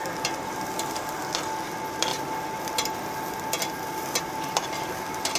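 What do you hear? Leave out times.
Garlic cloves, onion and mushroom sizzling on a tabletop Korean barbecue grill plate as a steady hiss.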